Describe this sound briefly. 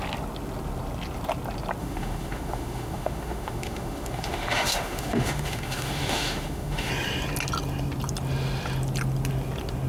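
Close-miked chewing and mouth sounds of a person eating a burger.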